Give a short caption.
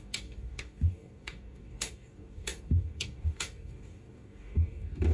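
Plastic back cover of a Xiaomi Redmi 9T snapping onto the phone's frame as it is pressed down by hand: a dozen or so sharp, irregularly spaced clicks as its clips catch.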